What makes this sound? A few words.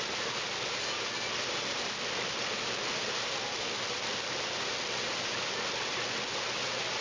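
water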